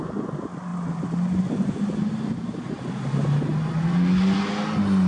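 Diesel-electric locomotive engine running as the locomotive rolls slowly across a level crossing. The engine note climbs through the middle and drops away near the end.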